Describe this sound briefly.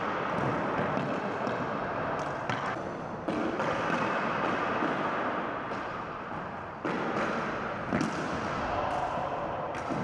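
Ball hockey sticks clacking against the plastic ball and the hardwood gym floor, with the ball thudding off the floor and boards: a string of sharp knocks spread unevenly through the play, echoing in the gym.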